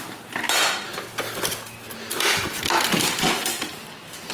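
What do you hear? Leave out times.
Metal ammunition box being handled and opened: a run of sharp metallic clicks and clanks from its latch and lid.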